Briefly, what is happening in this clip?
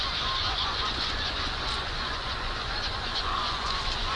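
A large flock of birds calling all at once.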